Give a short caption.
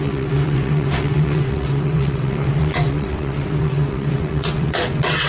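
Metal spoon stirring chopped pork innards in a large aluminium stockpot, clanking and scraping against the pot. A few scattered clinks.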